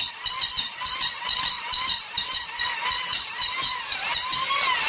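Makita electric hand planer running with a steady high whine, its blades cutting the end of a round wooden pole in quick repeated strokes, about four a second. The whine sags and recovers briefly near the end.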